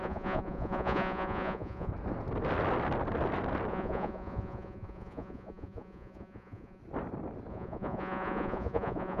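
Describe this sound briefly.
Wind rushing over the microphone as a mountain bike descends a dirt trail at speed, with the tyres on dirt and short rattles and knocks from the bike over bumps. The rush swells and fades as the speed changes.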